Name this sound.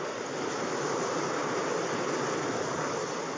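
whoosh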